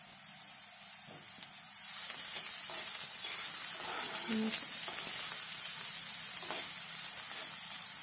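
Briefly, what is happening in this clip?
Diced onion sizzling in hot oil in a frying pan, stirred with a spoon.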